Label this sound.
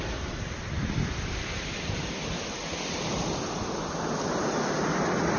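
wind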